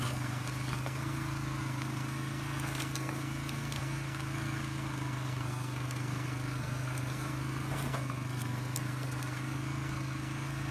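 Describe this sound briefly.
Polaris Sportsman 570 ATV's single-cylinder engine running steadily at low trail speed, an even, unchanging drone.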